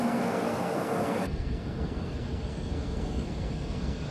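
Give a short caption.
Heavy rain falling steadily, with wind rumbling on the microphone. After a cut, the sound inside a car driving on a wet road.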